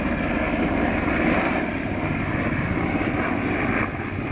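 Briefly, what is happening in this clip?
Four-engine turboprop C-130 Hercules droning steadily as it flies over on low approach, a loud continuous propeller and engine hum.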